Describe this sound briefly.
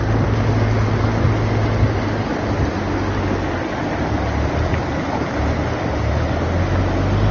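Muddy floodwater rushing over fields and a dirt road after a heavy downpour, a loud steady rushing noise.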